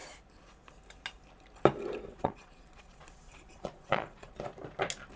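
A spoon and chopsticks clinking and tapping against bowls while eating: a handful of sharp clicks spread over a few seconds.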